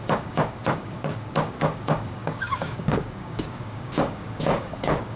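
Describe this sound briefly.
Cleaver chopping peeled pumpkin on a plastic cutting board.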